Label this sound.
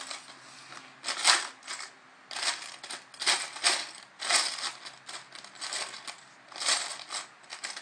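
Lego pieces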